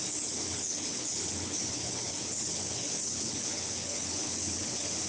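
Machine-room noise from a row of running CNC longitudinal (Swiss-type) lathes: a steady high hiss over a low hum, with brief faint chirps in the hiss every second or so.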